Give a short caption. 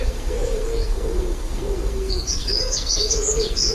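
Birds singing.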